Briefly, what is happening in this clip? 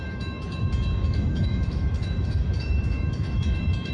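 Amtrak train approaching from a distance: a low rumble under a grade-crossing bell ringing rapidly and steadily.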